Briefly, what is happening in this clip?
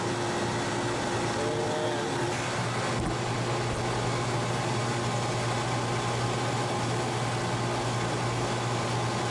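Walk-in cooler condensing unit running, compressor and condenser fan, while it is being charged with R407F refrigerant: a loud, steady mechanical hum.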